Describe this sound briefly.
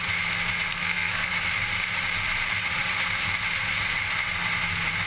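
Car driving at a steady pace, heard from inside the cabin: a low engine drone under continuous tyre and wind noise.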